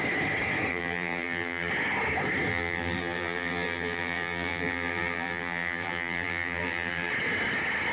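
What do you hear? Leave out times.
Loud, steady, dense noise from the stage show's PA loudspeakers, heavily distorted on the phone's microphone, with no clear beat or words coming through.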